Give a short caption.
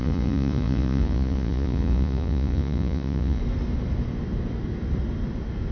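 Motorcycle engine running at cruising speed, heard through a helmet-mounted lavalier mic over a dense, steady low noise.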